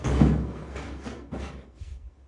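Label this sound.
footsteps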